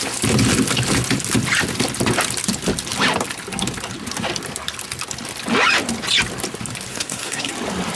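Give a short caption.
Sea water splashing and pouring off a long-handled dip net worked from a small boat, with scattered sharp taps and knocks.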